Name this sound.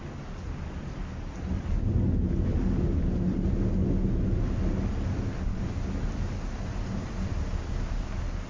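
thunderstorm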